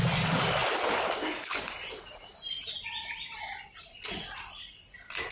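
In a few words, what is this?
eggshell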